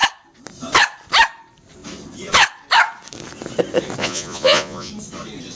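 A small dog barking in short, sharp pairs, three pairs in quick succession, then a few fainter barks near the end.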